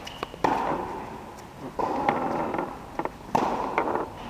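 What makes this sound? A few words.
tennis ball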